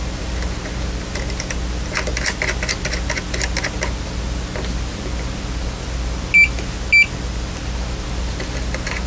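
Small metallic clicks as an SMA short calibration standard is screwed onto a NanoVNA-F V3 analyzer's port, then two short high beeps from the analyzer about half a second apart as the short calibration step is taken.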